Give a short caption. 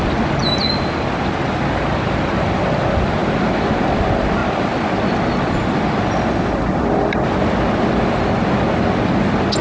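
Steady low rumble of distant road traffic, with a few faint short clicks and chirps scattered through it.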